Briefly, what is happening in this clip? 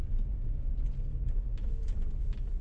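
A 4x4 driving along a rutted, puddled dirt track, heard from inside the cabin: a steady low rumble of engine and tyres, with scattered knocks and rattles over the bumps.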